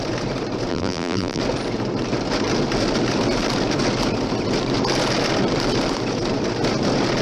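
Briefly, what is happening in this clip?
Car tyres rolling over a gravel road, with steady gravel roar and frequent sharp cracks of stones and grit striking the underbody and wheel arches, heard from inside the car.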